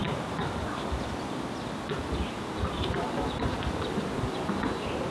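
Outdoor ambience: a steady hiss with several short, sharp knocks and clicks at irregular intervals.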